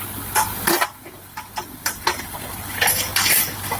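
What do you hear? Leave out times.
Mahindra tractor-mounted AgriBULL backhoe digging into broken concrete and stone rubble: the diesel engine runs with a steady low hum while stones knock and clatter against the bucket.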